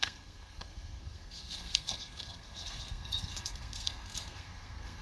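Dry firewood sticks clacking and knocking against each other and the concrete blocks as they are handled and laid into a fire hearth: a run of irregular sharp clacks, bunched in the middle, over a steady low rumble.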